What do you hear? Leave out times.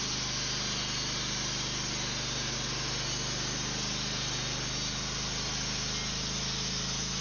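Wood-Mizer LT15 portable sawmill running steadily.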